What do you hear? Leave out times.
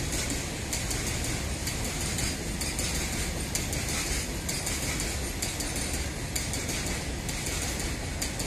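A freight train's covered hopper wagons rolling past close by: a steady rumble of steel wheels on rail, with repeated clicks and clatter from the wheels.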